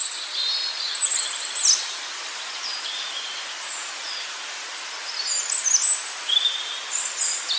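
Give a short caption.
Forest ambience: small birds chirping and whistling in short high calls over a steady hiss.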